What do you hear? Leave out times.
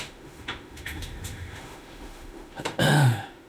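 Scattered clicks and light taps from a marker pen being handled at a desk.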